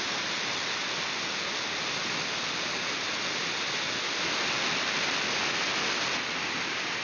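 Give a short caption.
Steady rushing noise of Victoria Falls, its water pouring down the cliff face into the gorge.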